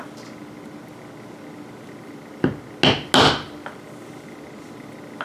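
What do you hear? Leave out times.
Metal leather stamping tool struck with a mallet on tooling leather laid on a granite slab.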